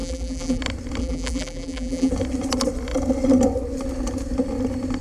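Mountain bike riding over a dirt trail, heard through a handlebar-mounted camera: a steady rumble and hum from the tyres and frame, with scattered clicks and rattles from bumps and a louder knock about two and a half seconds in.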